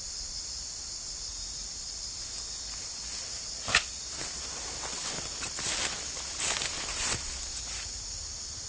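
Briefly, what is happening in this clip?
Steady high-pitched drone of insects.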